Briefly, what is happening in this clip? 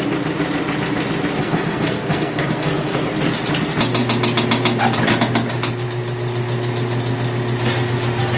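Kuppet portable mini washing machine's spin-dryer motor running.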